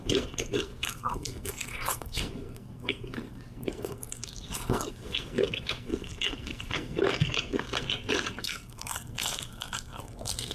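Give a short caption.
Crispy fried chicken being bitten and chewed close to the microphone: a steady run of irregular, sharp crunches of the coating.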